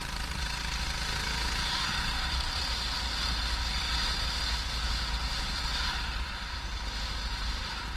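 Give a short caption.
Briggs & Stratton LO206 four-stroke single-cylinder kart engine running at low speed, heard from the kart with wind rushing over the microphone.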